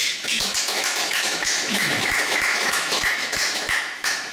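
A small audience clapping, individual claps standing out in an uneven patter, dying away near the end.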